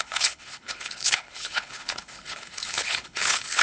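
A paper mystery-pack wrapper being torn open and peeled back by hand: irregular tearing and crinkling of paper.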